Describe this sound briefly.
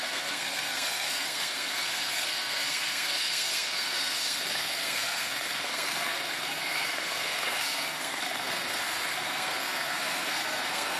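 Eurocopter EC135 rescue helicopter running on the ground with its twin turbines and rotor turning: a steady, loud engine and rotor noise.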